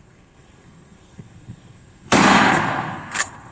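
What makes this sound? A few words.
shotgun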